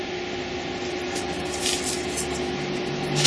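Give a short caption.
A few light clicks and knocks as small bolts and an aluminium oil pan are handled on a steel workbench, over a steady background hum.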